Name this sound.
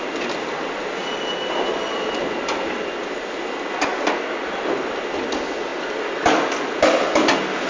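assembly line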